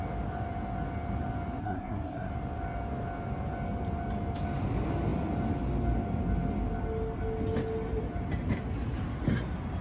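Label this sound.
train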